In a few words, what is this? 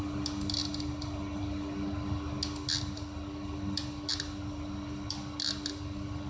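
keypad button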